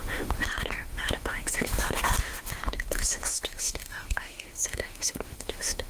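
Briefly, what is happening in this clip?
Close-mic ASMR whispering mixed with many light taps and clicks from fingernails and handling of a plastic makeup powder compact.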